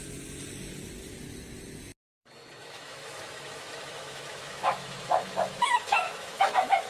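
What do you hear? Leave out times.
Outdoor street ambience with a motor vehicle's engine running and passing.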